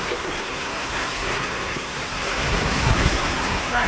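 Hurricane wind and rain: a steady rushing hiss, with gusts buffeting the microphone and growing louder from about two and a half seconds in.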